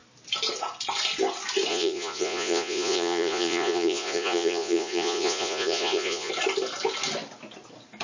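Water rushing, loud and steady, starting abruptly about half a second in and dying away near the end.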